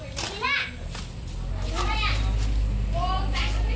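Children's voices calling out and chattering in high, sweeping tones, the loudest cry about half a second in, over a steady low rumble that sets in about a second in.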